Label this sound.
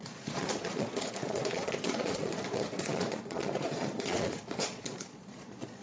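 paper bag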